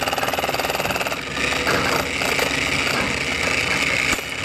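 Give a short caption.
Handheld jackhammer chipping hard concrete off the top of a reinforced-concrete bridge pier, hammering continuously with a few brief let-ups as it is repositioned.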